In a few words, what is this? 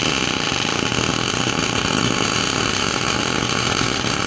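MIG welder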